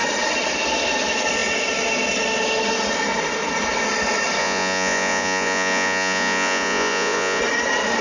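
Counter-rotating-brush (CRB) carpet cleaning machine running steadily, its motor giving a constant whine and hum while the brushes scrub the carpet.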